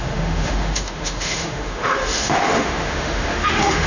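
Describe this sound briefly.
Large tailor's shears cutting through doubled knit fabric: repeated snips with the fabric and paper pattern rustling and sliding on the table.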